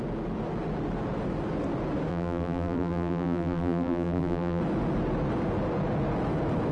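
Atlas V rocket engines climbing after liftoff: a steady, dense rumble.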